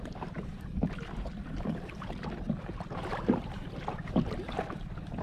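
Sea water lapping and splashing in small irregular slaps against a wooden outrigger boat's hull, with a steady low wind rumble on the microphone.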